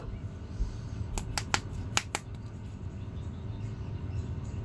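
Several quick, sharp plastic clicks in the first half, as a plastic Ant-Man action figure is pulled out of its clear plastic blister tray, over a steady low hum.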